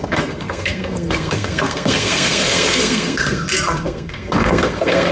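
Dishes being handled and set down on a table: glass bowls and metal baking pans clinking and knocking several times. There is about a second of steady hissing in the middle and a heavier knock near the end.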